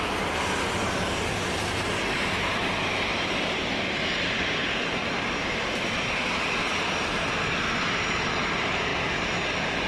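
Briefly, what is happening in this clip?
Boeing 737 Classic freighter's CFM56 turbofan engines running at low taxi thrust as the jet taxis: a steady jet rush with a thin high whine.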